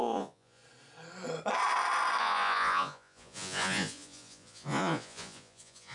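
A man's loud, drawn-out wordless cry, ending about half a second in, then a second long cry, followed by two short grunts.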